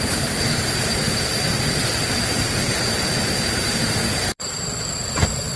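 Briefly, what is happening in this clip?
Insects droning steadily in two high, even tones.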